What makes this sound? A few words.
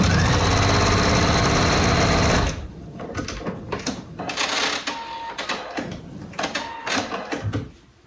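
sewing machine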